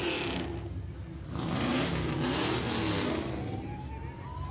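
Car engine with a deep idle, revved up so that the revs swell and fall back a couple of times about two to three seconds in.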